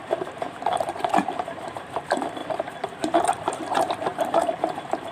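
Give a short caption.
Thick yogurt and gram-flour karhi batter being churned in a steel pot.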